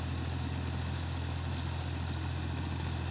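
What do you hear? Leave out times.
Ghazi tractor's diesel engine running steadily under load as it drives a rotavator, with a hiss of the blades churning the soil.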